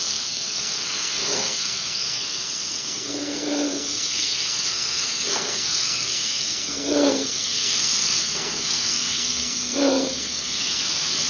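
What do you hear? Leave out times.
Compressed-air gravity-feed spray gun spraying etch primer onto bare metal.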